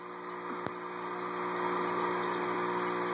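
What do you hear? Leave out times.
Steady electric hum of a small aquarium water pump, with a low drone and a light watery hiss under it. Several sharp clicks stand out over the hum.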